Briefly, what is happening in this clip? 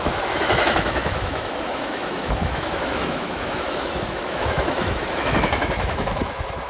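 A Metra commuter train passing at speed.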